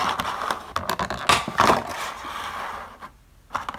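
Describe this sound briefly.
Clear plastic packaging crinkling and crackling as it is handled and pulled away from a vinyl figure, in irregular bursts with sharp clicks and short pauses.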